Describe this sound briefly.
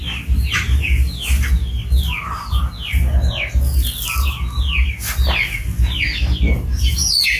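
Small birds chirping continuously: many rapid, short, downward-sliding calls overlapping one another, over a steady low hum.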